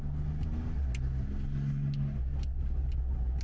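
Car driving, a steady low rumble of engine and road, with an engine hum that comes up in the first half and fades about two and a half seconds in, and a few light clicks.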